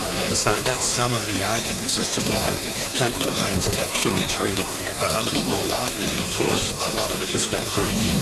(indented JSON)
{
  "title": "Sydney Olympic Park NSW, Australien - ArmoryRadio",
  "date": "2015-10-26 11:00:00",
  "description": "Receiving a mix of radio stations in an old unused electricity cable and light switch by using an induction coil. Newington Armory outside the small building near building 20, a former storage for gun powder and other explosive stuff from the army.",
  "latitude": "-33.83",
  "longitude": "151.06",
  "altitude": "1",
  "timezone": "Australia/Sydney"
}